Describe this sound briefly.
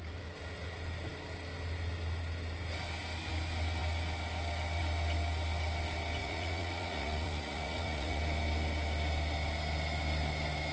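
Cordless drill running steadily, its small bit pressed against the carburetor's choke lever to drill a hole.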